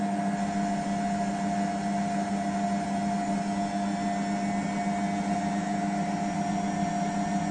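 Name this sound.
washing machine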